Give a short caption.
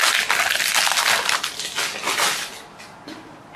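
Hands opening a thin cardboard toy-kit box and sliding out and handling printed card sheets, with crinkling of the clear plastic wrap around them.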